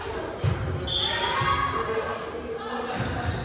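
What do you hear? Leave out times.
Volleyball rally in a large, echoing gym: repeated thuds of the ball being struck by players' hands and arms and bouncing on the court floor, over a steady background of players' calls and chatter.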